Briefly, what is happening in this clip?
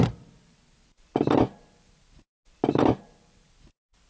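Foley of small objects knocking down onto a wooden surface.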